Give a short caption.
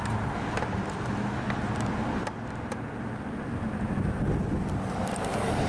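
Road traffic at a street crossing: car and pickup truck engines and tyre noise, a steady rumble with no single event standing out.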